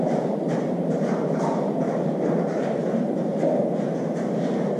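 Steady low rushing noise throughout, with faint soft ticks scattered through it.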